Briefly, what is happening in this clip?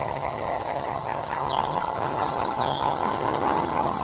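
Gauge 3 model train running along garden railway track, a steady rumbling rattle of wheels on rail.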